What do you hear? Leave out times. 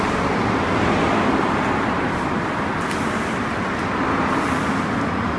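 Cloth wiping across a car's painted hood, a steady rubbing noise that swells and eases with the strokes, as water-spot remover is worked over the paint to lift mineral water spots.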